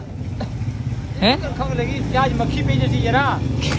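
A motor vehicle's engine running steadily, growing louder about three seconds in, with people talking over it.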